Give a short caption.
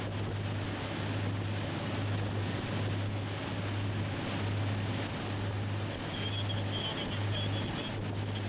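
Motorboat engine running steadily at speed, a low drone with a slight regular pulse, over the rush of the wake and wind buffeting the microphone.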